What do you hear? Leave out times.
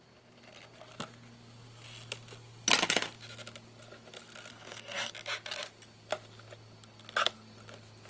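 Hands working a leather holster and its small metal buckle and strap at a workbench: scattered clicks and clinks of metal and tools, with leather rubbing.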